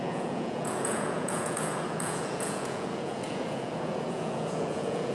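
Plastic ping-pong ball bouncing, about six sharp high clicks in quick, uneven succession between a half and two and a half seconds in, over the steady hubbub of a sports hall.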